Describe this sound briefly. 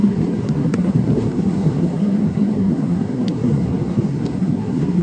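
Airbus A380 cabin noise during takeoff: the steady, deep rumble of the four Rolls-Royce Trent 900 engines and the rushing airflow heard from inside the cabin.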